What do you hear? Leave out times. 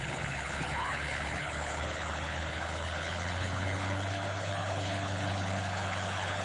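Diesel tractor engines, a Kubota and a Mahindra, running hard under heavy load as the two tractors pull against each other in a tug of war.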